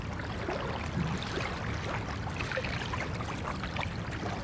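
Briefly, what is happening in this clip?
Small waves lapping and trickling at the water's edge: a steady, irregular splashing wash.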